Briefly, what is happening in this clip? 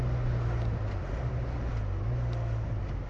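Benelli touring motorcycle's engine running under way, heard from inside the rider's helmet.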